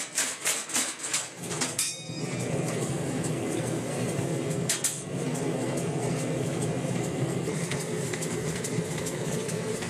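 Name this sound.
power hammer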